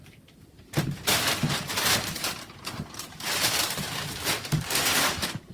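Rustling and crinkling as a quilted futon mattress is handled and spread out, in two long stretches of noise, with a few soft bumps near the start.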